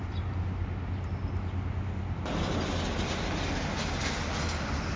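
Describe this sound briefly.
A steady low engine rumble with a hum under outdoor background noise.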